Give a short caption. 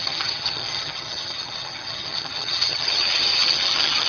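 Shark upright vacuum cleaner running on carpet.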